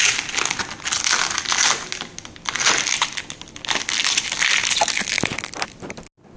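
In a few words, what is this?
plastic film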